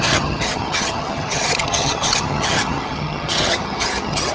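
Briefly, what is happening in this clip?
Aerosol spray can hissing in many short, quick bursts as a base coat is sprayed onto a lamp base.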